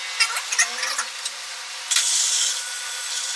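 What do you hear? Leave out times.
Small servo motors of a 3D-printed robotic arm whirring and buzzing as the arm swings round to the ingredient cups, with scattered clicks.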